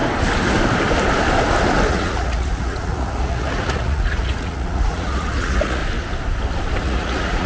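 Small sea waves washing onto the beach, the surf swelling twice, with wind rumbling on the microphone.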